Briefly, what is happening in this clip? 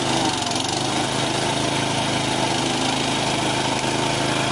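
Small engine driving a hydraulic log splitter, running steadily.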